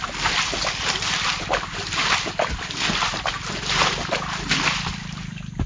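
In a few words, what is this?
water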